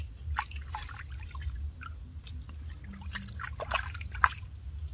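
Water being scooped up by hand and splashed and trickled over a small animal in a basin. There are two bouts of splashing, about half a second in and around four seconds in, with dripping between.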